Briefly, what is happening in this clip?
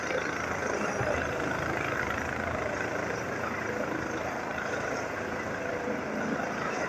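Airbus EC135 helicopter lifting off and climbing slowly, its turbines and rotor making a steady, unbroken noise.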